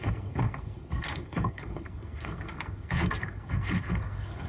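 A handful of faint, irregular clicks and taps of hard plastic as a hand works the missile rack of a vintage G.I. Joe Snowcat toy vehicle on its clips.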